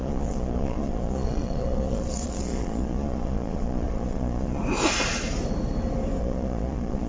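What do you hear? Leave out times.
Solaris Urbino 12 city bus idling at a standstill, heard from inside the cabin: a steady low engine rumble.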